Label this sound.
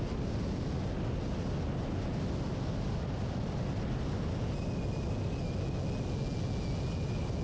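turboprop airplane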